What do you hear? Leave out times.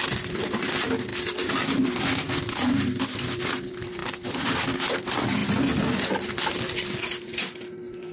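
Plastic protective film crinkling and crackling as it is peeled off and handled on a stainless steel oven panel, with a faint steady hum underneath.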